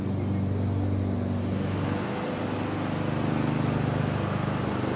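Dirt bike engine running steadily at a low, even pitch. From about two seconds in it grows a little louder and rougher.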